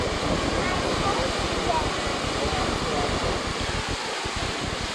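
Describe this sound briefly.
Cascade Geyser erupting: a steady rush of water and steam.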